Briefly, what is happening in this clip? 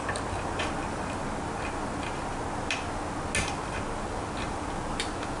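Lock picking on a two-pin practice pin-tumbler lock: a steady low hum with sparse, irregular metallic clicks from the pick and tension wrench working the pins.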